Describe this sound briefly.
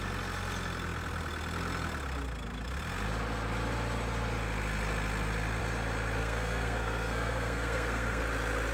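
Bobcat M970 skid-steer loader's engine running steadily while it works a snowy driveway.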